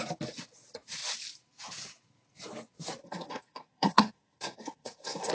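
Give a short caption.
A cardboard case being opened by hand, with its flaps folded back and shrink-wrapped card boxes slid out against the cardboard. It makes a string of short, irregular scrapes and rustles.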